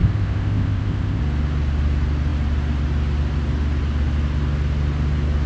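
Steady low hum of running machinery, with a faint hiss and no separate events.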